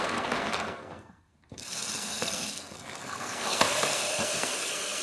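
Small toy engines' gears whirring and rattling as they run across a wooden floor, with a short break about a second in and a sharp click near the end.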